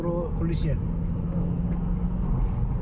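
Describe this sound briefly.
Car cabin noise while driving along a highway: a steady low rumble of road and engine with a constant hum.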